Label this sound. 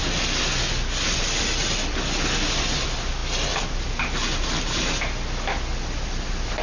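paint applicator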